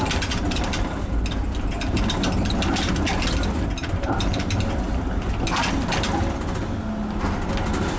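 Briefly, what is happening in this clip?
Electric street tram running on the track: wheels clattering over rail joints and points with a low rumble.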